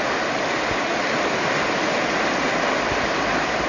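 Muddy floodwater from a downpour rushing steadily across a road.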